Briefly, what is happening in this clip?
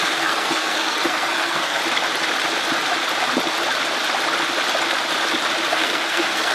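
Shallow water of a small rock-lined garden stream running and trickling over stones: a steady, even rush with a few faint clicks.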